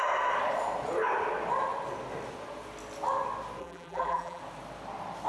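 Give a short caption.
Dogs barking over and over: a few barks.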